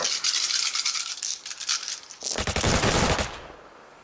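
A handful of six-sided dice shaken and rattled in a hand, then thrown: about two and a half seconds in comes a loud, rapid clatter of many dice hitting and tumbling across the gaming table, lasting about a second.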